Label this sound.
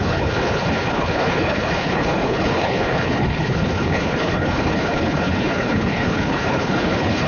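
freight train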